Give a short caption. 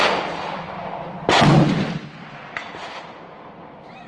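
Rifle shots on a shooting range.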